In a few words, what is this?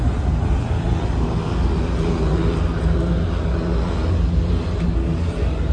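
background rumble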